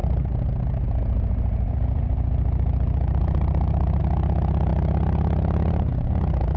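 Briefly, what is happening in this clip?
Harley-Davidson Sport Glide's V-twin running through Screamin' Eagle Street Cannon mufflers under way, its deep exhaust note rising and falling with the throttle.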